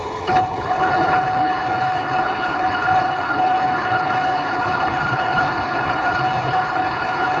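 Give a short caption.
Metal lathe running: a steady mechanical hum with a whine.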